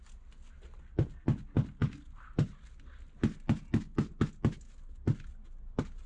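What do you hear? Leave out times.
A run of about a dozen sharp knocks and clacks.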